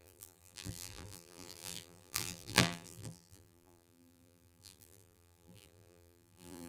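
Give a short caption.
Scissor blade point being drawn along a plastic ruler to score crease lines into cardstock so it will fold cleanly: several short scraping strokes.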